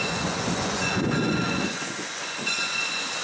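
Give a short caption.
Steam locomotive approaching slowly.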